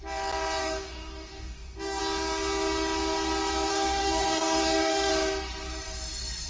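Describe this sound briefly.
BNSF diesel locomotive's air horn sounding a chord of several tones as the train approaches: a long blast, a short one.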